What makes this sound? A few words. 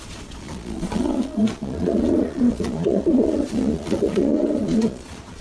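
pigeon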